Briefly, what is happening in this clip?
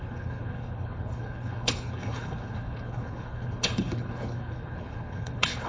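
A metal spoon clinking against the sides of a metal pressure cooker as chicken and chana dal are stirred.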